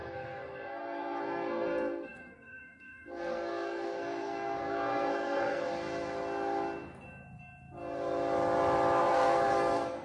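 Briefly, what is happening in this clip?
A BNSF freight locomotive's air horn sounds the grade-crossing signal, several notes at once: two long blasts, a short one.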